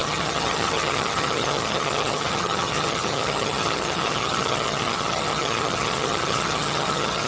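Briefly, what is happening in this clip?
Storch STOL light aircraft's piston engine and propeller running at taxi power, a steady drone.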